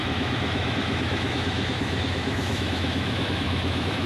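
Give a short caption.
GE GEK-class diesel-electric locomotive No. 4037 idling, a steady, unchanging engine drone heard up close beside its engine-room grilles.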